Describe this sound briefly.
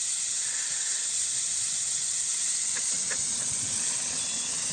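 5-inch gauge live steam locomotive venting a loud, steady hiss of steam from its open cylinder drain cocks as it moves off.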